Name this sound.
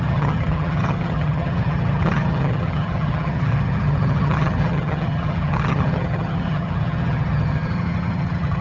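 motorcycle engine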